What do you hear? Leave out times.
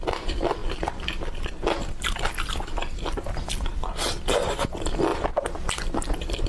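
Close-miked eating: continuous wet chewing and biting of saucy braised meat, full of rapid small mouth clicks and crackles.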